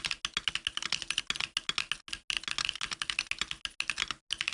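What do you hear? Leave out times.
Rapid, continuous typing on a stock Bakeneko60 aluminium-case keyboard with ePBT keycaps and Chosfox Hanami Dango green tactile switches (JWK-made, nylon housings, 67 g springs), with all sound dampening removed. Dense keystroke clicks with a few brief pauses.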